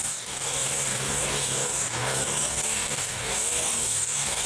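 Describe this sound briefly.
Backpack brush cutter's small petrol engine running at high revs as its spinning head cuts grass, the revs rising and falling as it swings through the growth.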